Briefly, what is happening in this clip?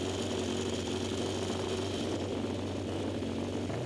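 Yamaha XS650 parallel-twin engine of a vintage racing sidecar idling steadily, with a few brief throttle blips that fall back to idle.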